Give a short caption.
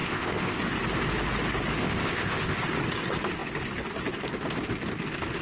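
Heavy rain falling on a shed roof, heard indoors as a steady hiss, with a few faint ticks.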